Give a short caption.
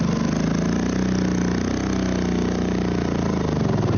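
Craftsman LT1000 riding mower's engine running under load in sand, its pitch rising and falling as it revs up and eases off.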